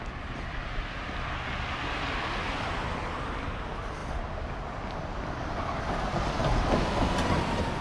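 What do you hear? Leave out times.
City street traffic with a city bus approaching and passing.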